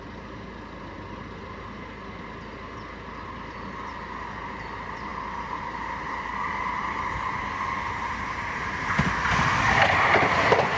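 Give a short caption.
Stadler Tango electric tram-train approaching at speed, its whine growing steadily louder.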